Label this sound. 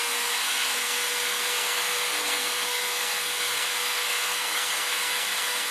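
electric drill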